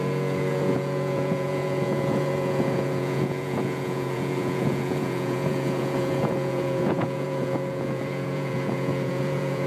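Two-stroke outboard motor on a 1988 Sea Ray Seville running steadily at about 5500 RPM with the boat up on plane, its pitch holding constant. Wind on the microphone and a few short knocks come through in the middle.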